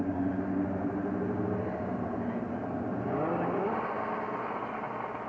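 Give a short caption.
Drag-racing motorcycle engines running at the starting line.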